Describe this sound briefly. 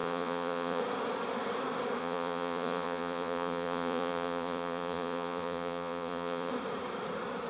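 Many honeybees buzzing as they fly in and out at a hive entrance, a steady, unbroken hum.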